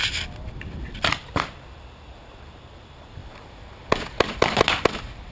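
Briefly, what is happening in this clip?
Paintball pistol shots.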